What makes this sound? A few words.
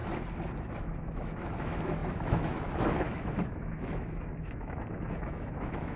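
tarpaulin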